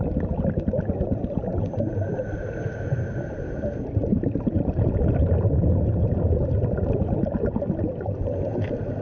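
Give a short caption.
Scuba breathing through a regulator, heard underwater: long bubbling rushes of exhaled bubbles.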